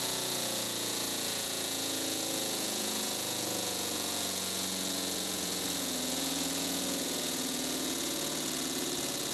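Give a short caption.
LEGO Technic pneumatic V4 engine running on compressed air: a loud hiss of exhausting air with rapid valve and piston clatter.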